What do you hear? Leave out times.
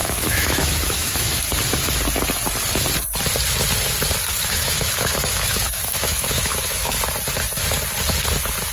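Steady rain falling on trees, shrubs and wet ground: a constant hiss with many separate drop strikes.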